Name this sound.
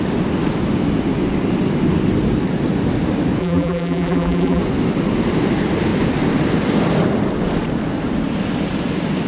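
ocean surf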